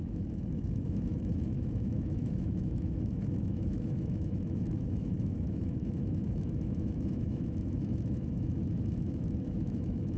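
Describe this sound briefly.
Airliner's jet engines at takeoff thrust and its wheels rumbling on the runway during the takeoff roll, heard from inside the cabin.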